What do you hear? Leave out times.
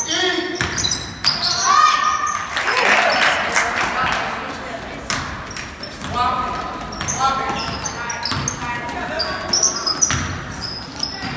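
A basketball bouncing on the hardwood floor of a large gym during live play, with players and spectators calling out throughout.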